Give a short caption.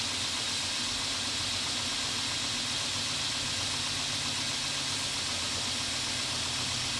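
KMG 2x72 belt grinder running steadily, its abrasive belt grinding a forged steel railroad-spike steak turner held against it. There is a continuous hiss with a low motor hum that shifts a little in pitch from time to time.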